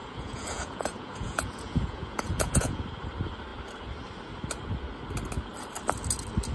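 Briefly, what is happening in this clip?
Silver bangles clinking against each other as they are handled and set into a jewellery box: scattered light metallic clicks.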